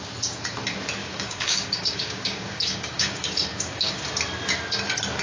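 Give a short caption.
Urad dal vada batter balls frying in hot oil in a kadai: sizzling with dense, irregular crackles and pops.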